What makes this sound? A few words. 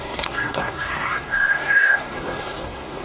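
rooster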